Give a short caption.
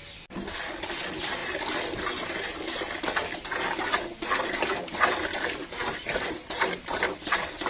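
Hand milking.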